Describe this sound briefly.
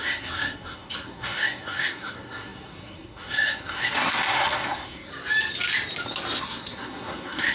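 Chickens clucking and chirping, with a loud knock and a few smaller clicks.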